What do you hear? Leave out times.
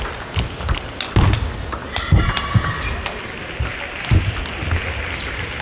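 Table tennis rally: the celluloid ball clicking off the players' rubber-faced paddles and bouncing on the table. It makes a run of sharp ticks.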